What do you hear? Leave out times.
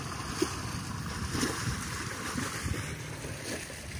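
Water splashing and sloshing as a horse and a person wade through a shallow river, over a steady rush of water and wind rumble on the microphone.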